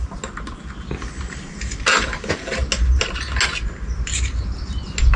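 Small metal bicycle headset and steerer parts being handled and fitted at a mountain bike's head tube: scattered light clinks and clicks, with a sharper clink about two seconds in.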